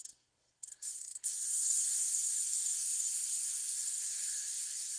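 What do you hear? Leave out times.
Profile Mini rear hub on a 24-inch bicycle wheel freewheeling as the wheel is spun by hand.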